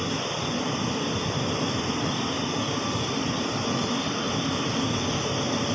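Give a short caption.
Automatic car wash equipment heard from inside the car: a loud, steady rushing of water spray and machinery.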